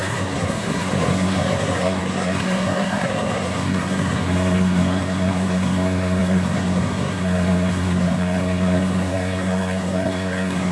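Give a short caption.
Kubota combine harvester's diesel engine running steadily as it cuts and threshes rice, a continuous low drone.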